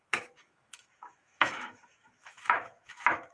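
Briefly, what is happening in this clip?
Chef's knife chopping onion on a wooden cutting board.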